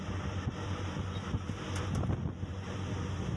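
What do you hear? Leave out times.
A boat's engine running with a steady low drone, under heavy wind buffeting the microphone.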